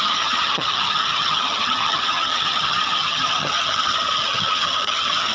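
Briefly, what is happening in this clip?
Small waterfall splashing steadily into a stream pool.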